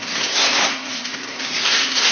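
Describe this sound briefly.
Thin clear plastic bag crinkling and rustling in irregular bursts as it is pulled and handled.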